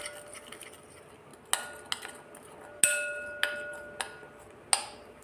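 Metal spoon clinking against the sides of a glass bowl while stirring a thick masala paste. About half a dozen irregular taps, each leaving a short ringing tone from the glass.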